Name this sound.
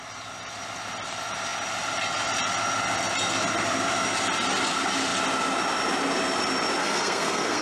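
freight train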